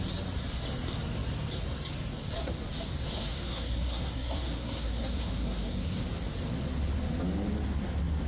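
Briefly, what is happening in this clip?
Rice noodles sizzling in a hot wok while a metal spatula stirs and scrapes against the steel.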